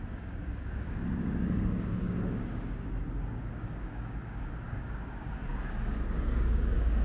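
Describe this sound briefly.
Road traffic on the adjacent street: a steady low rumble of cars.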